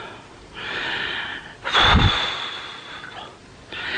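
A woman breathing hard between sentences: a breath about a second long, then a sudden heavy puff of breath that hits the microphone with a thump, trailing off with a thin whistle. She is worn out and hot.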